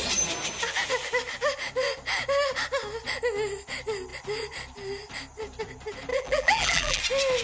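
A woman's frightened gasping and whimpering: a run of short, breathy cries about two a second, each rising and falling in pitch.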